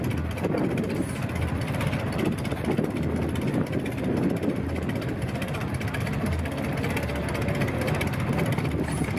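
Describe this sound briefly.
Indistinct crowd chatter over vintage engines running.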